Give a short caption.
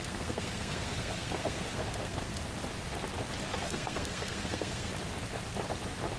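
Heavy rain falling on lake water.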